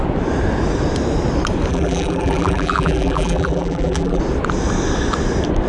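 Spinning reel being cranked to reel in fishing line, giving scattered light clicks over a steady background rush.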